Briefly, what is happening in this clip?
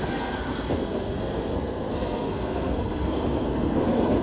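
BNSF freight train of open-top hopper cars rolling past close by: a steady rumble and clatter of steel wheels on the rail.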